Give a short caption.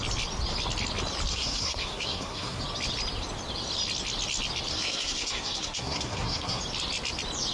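European goldfinches twittering.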